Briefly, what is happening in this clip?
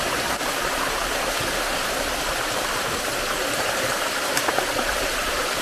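Small forest stream running steadily over a little rocky cascade, an even rush of water.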